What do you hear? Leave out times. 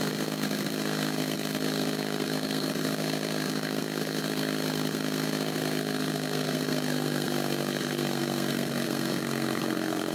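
Engine of a large-scale RC model biplane running steadily on the ground with its propeller turning.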